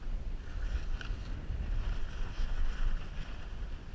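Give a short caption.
Skis running down a packed snow piste, the edges hissing and scraping on the snow in swells that rise and fall with the turns, over a low rumble of wind buffeting the camera's microphone.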